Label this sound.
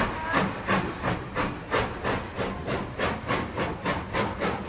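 steam locomotive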